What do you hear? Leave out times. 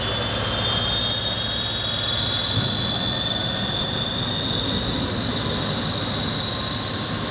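Lockheed T-33 jet trainer's turbojet engine starting up.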